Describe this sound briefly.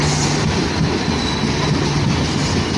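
Passenger train's coaches rolling past close by, a steady loud rumble with the wheels clacking over the rail joints.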